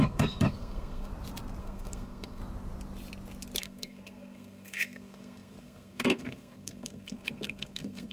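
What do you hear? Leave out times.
Water running from a tap in several bursts.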